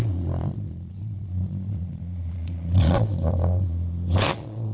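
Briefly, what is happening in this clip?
Dodge Polara RT's six-cylinder engine idling steadily.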